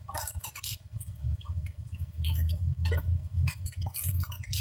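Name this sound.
rain drips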